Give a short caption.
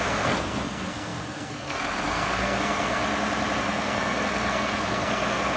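McNeilus manual side-loader garbage truck on a Mack LR chassis running at idle.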